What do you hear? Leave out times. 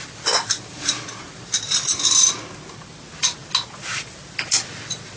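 Scattered light clicks and metallic clinks of hand tools and faucet parts being handled at a tub and shower valve.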